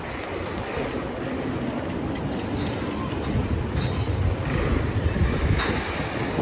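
City street ambience: a steady low traffic rumble with faint ticks and clicks mixed in.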